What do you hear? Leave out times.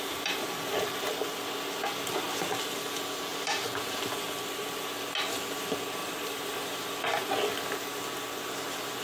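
A cooking utensil stirs and scrapes through rice cakes and bok choy in a frying pan, with scattered clicks and knocks against the pan over a steady hum.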